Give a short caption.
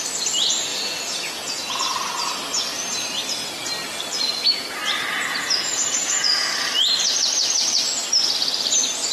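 Songbirds calling in forest: short high chirps, quick sweeping notes and rapid trills repeating over a faint steady background.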